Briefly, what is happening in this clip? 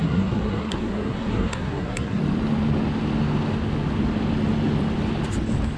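Steady drone of a boat engine during a tow, with the rush of moving water around the hull.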